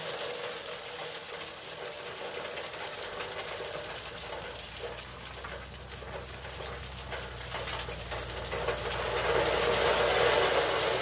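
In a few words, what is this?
dump truck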